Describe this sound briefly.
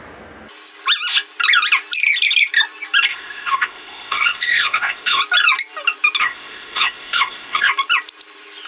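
Wet kitten mewing over and over in short, high, squeaky cries while being lathered with soap.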